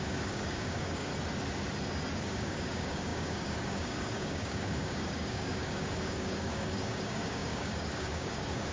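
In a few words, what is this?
diesel generator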